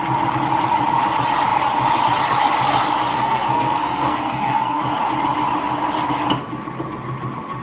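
Liquid nitrogen hissing as it is dispensed into a stand mixer's bowl by a Bayard Nitro Mixer: the hiss starts suddenly just after the start and cuts off sharply about seven seconds later. Under it is the steady hum of the mixer running.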